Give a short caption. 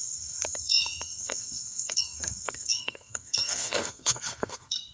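Wind chime tinkling.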